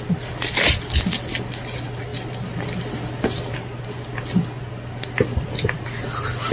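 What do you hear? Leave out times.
Plastic bubble wrap crinkling and clicking under a cat as it paws at and chews a toy mouse: scattered sharp clicks.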